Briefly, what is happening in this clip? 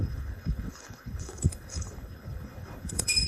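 Light clinks of kitchenware.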